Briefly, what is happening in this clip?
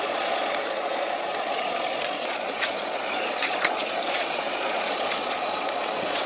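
Swaraj 843 XM tractor's three-cylinder diesel engine running steadily as it works a rotavator through deep mud.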